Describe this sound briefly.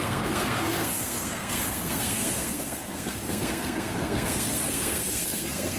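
Freight train of container flats and open-top wagons rolling past close by: a loud, steady rumble and clatter of steel wheels on the rails, with wheels squealing at times.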